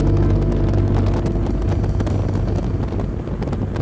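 Wind and road noise of a car driving at speed, with wind buffeting the microphone.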